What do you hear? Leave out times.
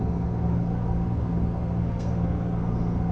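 MAN Lion's City Hybrid bus's 10.5-litre MAN D2066 diesel engine running at a steady speed, a constant low hum that does not rise or fall.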